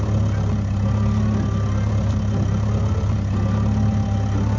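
Heavy machine engine idling steadily with a low, even hum, matching the excavator digging on screen.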